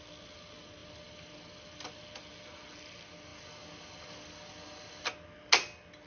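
Panasonic AU-65H MII VTR's tape-loading mechanism running as it threads the tape around the head drum: a steady motor hum with a few light clicks, then a sharp mechanical clack near the end as the threading completes.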